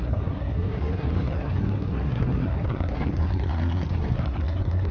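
Steady low rumble of a Soyuz-2.1b rocket in powered flight, its second-stage engine running normally.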